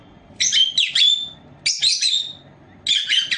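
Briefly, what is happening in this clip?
Caged lovebirds chirping: many short, shrill, high-pitched chirps in bursts, some running into quick chattering series, with short pauses between clusters.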